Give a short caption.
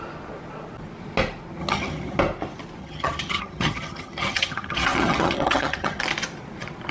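Plastic yogurt tub handled with a few sharp clicks and knocks.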